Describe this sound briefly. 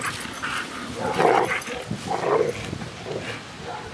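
Two dogs, a bull terrier and a young grey dog, at play, giving short barks and yips at irregular intervals. The barking is play, not aggression.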